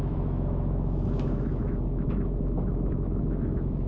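Fishing boat's engine running with a steady low drone, under the hiss and wash of spray and sea along the hull, with a few faint knocks.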